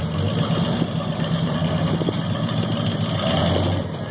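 A trail-modified rock crawler's engine running at low, steady revs as it climbs a rock section, easing off about four seconds in.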